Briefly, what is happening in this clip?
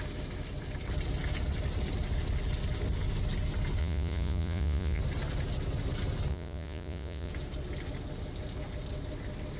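Fish pieces sizzling as they deep-fry in hot oil in a wok, over a steady low rumble.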